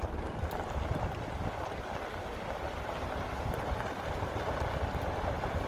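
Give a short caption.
Wind rumbling and buffeting on the microphone.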